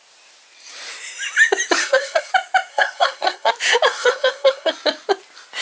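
Adult laughing in a long run of quick, even ha-ha pulses, starting about two seconds in, with a breath drawn in near the end.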